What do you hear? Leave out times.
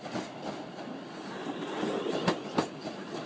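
British Rail Class 350 Desiro electric multiple unit departing and passing close by, its wheels clacking over the rail joints in a long run of sharp clicks.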